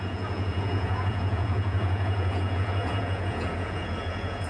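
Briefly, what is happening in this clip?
Diesel-hauled passenger train pulling into a station platform.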